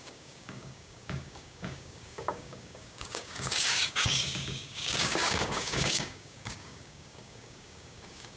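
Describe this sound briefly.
Paper pages of a spiral-bound sketchbook being turned.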